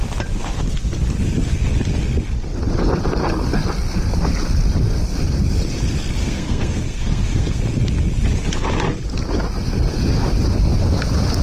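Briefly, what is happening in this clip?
Wind buffeting the camera microphone over the rumble of mountain bike tyres rolling fast down a rough dirt trail, with frequent short rattles and knocks from the bike over bumps.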